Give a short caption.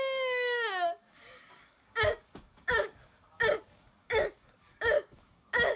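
A person's put-on, exaggerated crying voiced for a puppet.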